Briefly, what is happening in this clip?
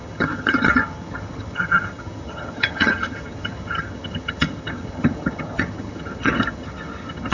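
Light clicking and rustling of hands fitting an H4 halogen bulb into the metal bulb mount of a glass headlight housing.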